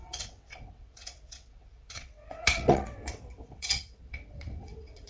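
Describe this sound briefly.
Scattered faint clicks and light taps of small alternator parts being handled, as brushes, springs and the dust cover are worked on, with a faint voice in the background.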